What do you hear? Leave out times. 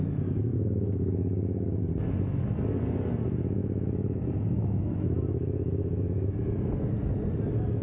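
Motorcycle engine running steadily while under way, with a low, even drone and no change in revs.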